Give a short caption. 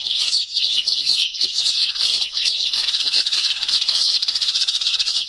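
Sparrows chirping in a dense, unbroken chatter of short high calls, a lure call for drawing a flock of sparrows in.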